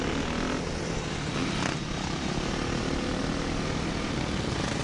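Dirt bike engines running under way in a group ride, the nearest bike's engine giving a steady drone with the other bikes' engines mixed in.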